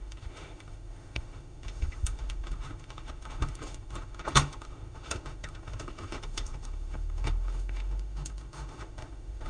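Hand handling of a Pioneer CT-P720WR cassette deck mechanism as it is worked loose and lifted out of the chassis: scattered light plastic and metal clicks and knocks, with one sharper click about four seconds in.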